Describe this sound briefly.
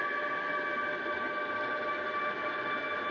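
Electroacoustic drone: several steady held tones over a dense rushing hiss, one of them sliding slowly downward in pitch, like a train horn and rolling stock.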